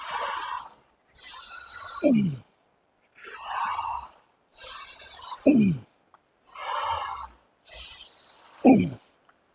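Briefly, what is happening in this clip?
A man breathing hard through a set of heavy barbell squats.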